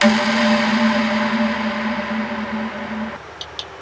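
A steady hum with hiss that starts suddenly and cuts off abruptly after about three seconds, followed by two short high chirps.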